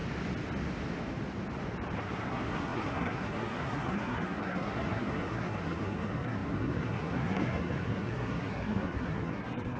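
Waves breaking on the beach, a steady rushing noise that swells toward the middle and eases off, with wind buffeting the microphone.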